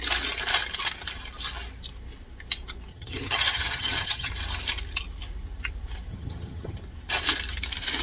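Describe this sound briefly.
Rustling and crinkling of paper food wrappers mixed with crunchy chewing, in irregular bursts over a steady low hum.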